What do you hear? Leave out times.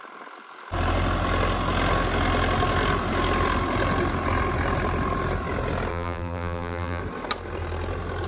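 Sonalika DI 750 Sikander tractor's diesel engine running, loud and steady.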